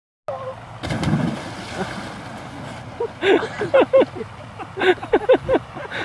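A person plunging into a pond: a splash and the churn of water about half a second in, then from about three seconds a run of short, loud excited voice bursts from onlookers.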